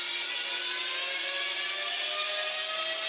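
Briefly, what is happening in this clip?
Electric lawn mower motor running uncovered, a whine with several tones that climbs slowly and steadily in pitch as the motor speeds up.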